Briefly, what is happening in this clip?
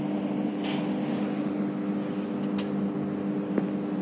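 Steady electrical hum of a transformer station, a constant drone made of a few fixed tones. A few faint clicks sound over it.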